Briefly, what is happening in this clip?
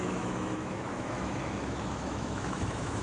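Road traffic on a snowy street: car engines and tyres running steadily.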